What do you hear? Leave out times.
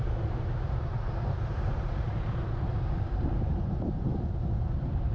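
Wind buffeting the microphone of a handlebar-mounted camera on a moving road bike, a steady rumble mixed with tyre and road noise and passing cars.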